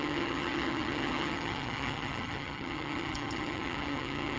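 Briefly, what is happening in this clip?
Honda ATC 250ES Big Red three-wheeler's single-cylinder engine running at a steady pitch while riding along.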